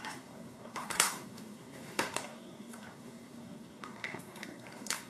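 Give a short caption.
Plastic Snack Pack pudding cup being worked free of its multipack and its foil lid peeled back by hand.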